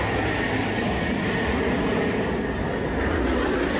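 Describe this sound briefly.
Four U.S. Air Force Thunderbirds F-16 Fighting Falcons passing in close formation, their jet engines making a loud, steady roar.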